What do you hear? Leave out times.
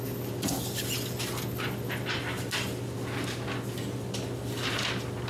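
Sheets being swapped on a projector by hand.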